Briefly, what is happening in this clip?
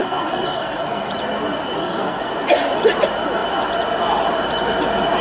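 A GBRf Class 66 diesel locomotive approaching, its two-stroke V12 engine and the rails giving a steady hum that slowly grows louder.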